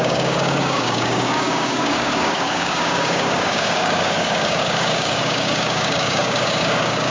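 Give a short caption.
Jaguar 1 tank destroyer's diesel engine running steadily as the tracked vehicle drives past and away over concrete.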